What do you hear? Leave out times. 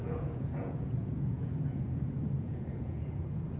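Jet airliner flying overhead at altitude, a steady low rumble.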